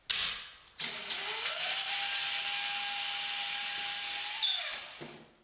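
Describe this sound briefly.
Cordless drill driving a carbide hole saw through a drywall ceiling. A few short bursts of the motor.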